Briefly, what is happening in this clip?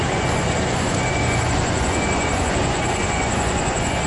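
Twin rear-mounted turbofans of a Brazilian Air Force Embraer jet running steadily while it taxis, a low rumble with a steady whine above it.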